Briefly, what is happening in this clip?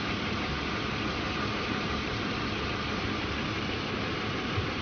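Steady engine rumble heard from afar, under a constant rush of wind on the microphone.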